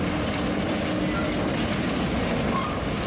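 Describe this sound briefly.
Sand pouring out through the bottom doors of railway hopper wagons down steel chutes, a loud steady rush, mixed with the rumble and clatter of the wagons on the bridge.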